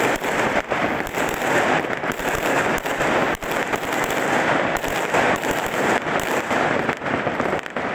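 Many fireworks and firecrackers going off at once across a city: a dense, unbroken barrage of overlapping bangs and crackles, near and far.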